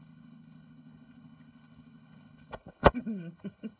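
A Shetland sheepdog puppy bumping into the phone's microphone about three seconds in, giving a few loud knocks and rubbing, followed by a quick run of short vocal sounds. A steady low hum lies underneath.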